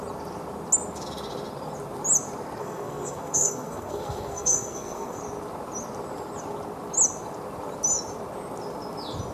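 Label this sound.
great tit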